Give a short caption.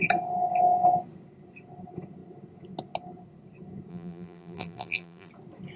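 A few faint, scattered clicks and small knocks.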